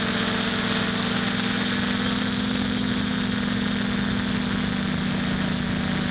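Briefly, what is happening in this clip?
Quadcopter's motors and propellers droning, heard onboard, a steady hum whose pitch dips and rises again with throttle.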